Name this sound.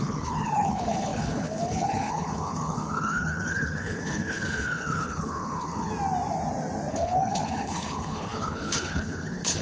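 siren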